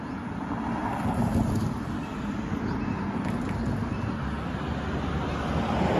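Cars passing on the road, a steady traffic rush that swells about a second in and grows louder near the end.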